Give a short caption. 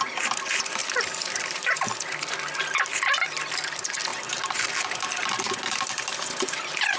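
Eating sounds: chewing, smacking and slurping of spoonfuls of rice and stew, with chopsticks and spoons clicking against bowls. About half a dozen short squeaky slurps stand out over the clicking.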